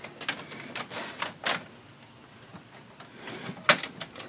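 Scattered light clicks and knocks of a circuit breaker being handled in a metal breaker panel, with one sharp click near the end.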